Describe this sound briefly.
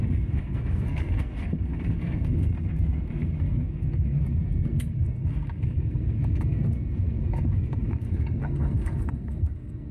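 Jet airliner rolling fast along the runway, heard from inside the cabin.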